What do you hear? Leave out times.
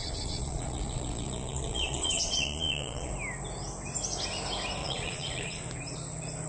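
Woodland ambience: a steady high-pitched insect drone with songbirds chirping and calling.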